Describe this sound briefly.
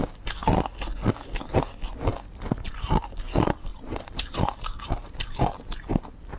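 A person biting and chewing ice cubes.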